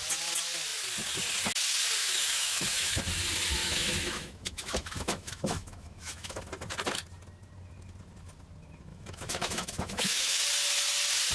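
Corded handheld power tool cutting through the truck body's sheet-metal wall with a harsh hiss, which stops about four seconds in. A stretch of scattered clicks and taps follows, then the tool spins up and cuts again just after ten seconds.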